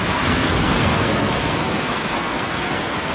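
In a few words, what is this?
ocean waves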